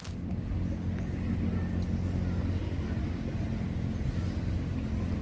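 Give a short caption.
Steady low engine hum.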